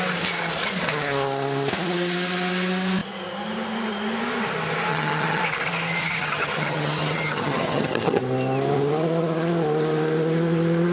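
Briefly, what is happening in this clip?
Rally cars at full speed on a special stage, engines revving high and dropping through quick gear changes as they pass. Several passes follow one another.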